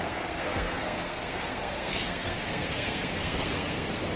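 Small sea waves breaking and washing up a sandy beach, a steady rush of surf.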